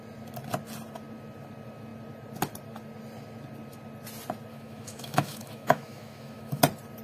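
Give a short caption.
Kitchen knife knocking against a plastic cutting board while slicing green chillies: sharp irregular clicks, about nine of them, some in quick pairs, over a faint steady hum.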